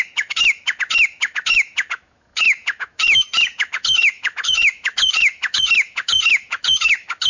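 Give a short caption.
Grey francolin calling.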